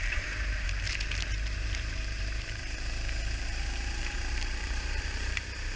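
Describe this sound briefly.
Onboard go-kart engine running on a wet track, its pitch rising and falling gently through the corners. Under it sit a heavy low rumble and a steady hiss, with a few short clicks.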